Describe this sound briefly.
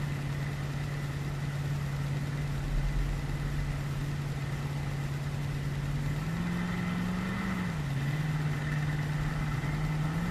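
An engine idling steadily, its pitch rising briefly a few times as it is revved lightly.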